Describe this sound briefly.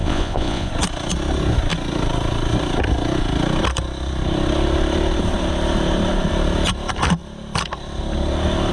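Dirt bike engine revving up and down under load while climbing a rough trail, with sharp knocks and clatter from the bike hitting stones and brush.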